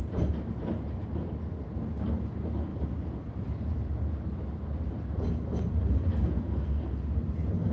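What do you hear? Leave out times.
Cabin noise of an Alstom Citadis X05 light rail tram under way, heard from inside: a steady low rumble of wheels on rail with a few sharp knocks.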